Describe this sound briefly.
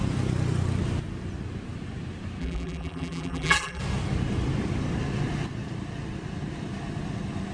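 Hino FM260TI truck's diesel engine running as it drives by, with road traffic noise.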